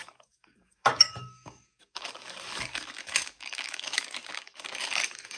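Clear plastic accessory bag crinkling and rustling as it is lifted out of a foam packaging insert and handled. About half a second in there is a sharp knock with a brief metallic ring.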